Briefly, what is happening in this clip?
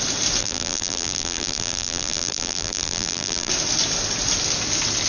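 Sliced onions sizzling in hot oil in a steel kadhai as they go in: a steady hiss dotted with many small crackles.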